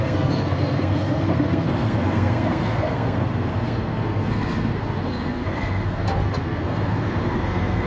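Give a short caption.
Heavy diesel engines of a Cat 631E wheel tractor-scraper and a Cat D10R crawler dozer running hard under load, with clanking and rattling of steel tracks and metalwork.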